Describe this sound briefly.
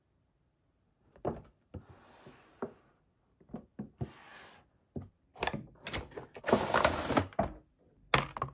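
Unboxing noise of a cardboard toy box and its clear plastic blister tray: soft rubbing and scraping as the tray slides out of the box.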